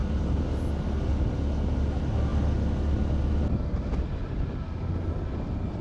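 Motorbike riding noise as picked up by an on-bike camera: an engine running under a steady low rumble of wind over the microphone. The sound changes abruptly about four seconds in.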